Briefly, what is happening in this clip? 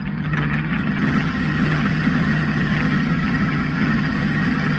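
Off-road racing buggy's engine running hard at close range, its pitch climbing and dropping in steps as it goes through the gears.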